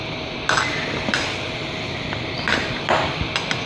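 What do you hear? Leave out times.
Spoon clinking lightly against the inside of a stemmed drinking glass while stirring ice cream into soda water: about six faint, scattered taps.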